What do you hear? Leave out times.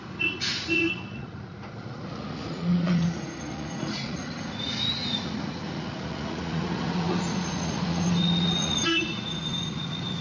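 Diesel engine of a loaded heavy truck running steadily at low speed as it moves slowly through a tight turn.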